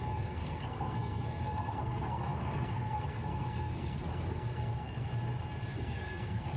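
Cabin sound of a Class 390 Pendolino electric train running at speed: a steady low rumble of the wheels on the track, with a steady high whine over it.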